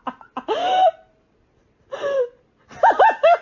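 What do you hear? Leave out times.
Domestic cats meowing.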